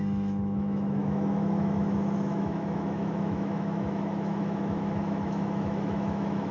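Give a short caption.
Microwave oven starting up.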